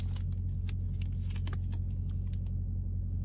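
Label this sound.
foil wrapper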